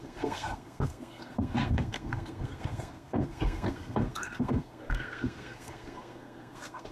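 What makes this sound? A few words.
handling noise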